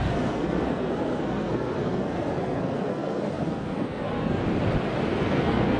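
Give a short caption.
Paramotor engine running at a steady throttle.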